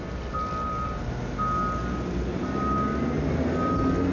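A vehicle's reversing alarm beeping steadily, about once a second, with four beeps, over the low rumble of an engine.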